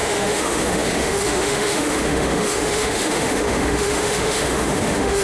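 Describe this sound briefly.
Automatic rice-cake weighing and packaging machinery running: a continuous loud mechanical clatter with a regular rhythm.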